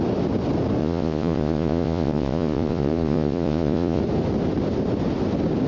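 Loud, steady rush of a 35-foot Fountain powerboat running at speed: wind battering the microphone and spray tearing off the hull, with the engines' noise blended in underneath.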